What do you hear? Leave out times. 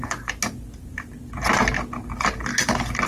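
Light, irregular plastic clicks and rattles from a Madagascar 3 Gia trapeze toy as its side wheel is turned by hand and the figure flips around the bar.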